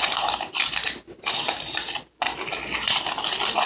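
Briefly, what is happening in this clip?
Loose nail glitter being stirred and tossed by hand in a clear plastic bowl: an irregular gritty rustle and scrape.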